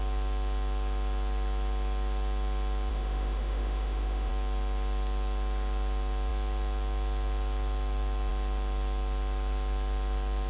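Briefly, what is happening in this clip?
Steady electrical mains hum with a stack of overtones, unchanging throughout.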